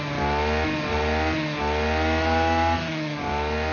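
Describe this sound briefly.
Tanaka TBC-270 brush cutter's 27 cc two-stroke engine idling.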